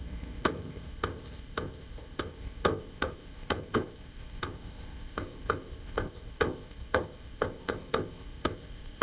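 Stylus tip tapping and scraping on the glass of an interactive touchscreen board during handwriting: an irregular run of sharp clicks, about two or three a second.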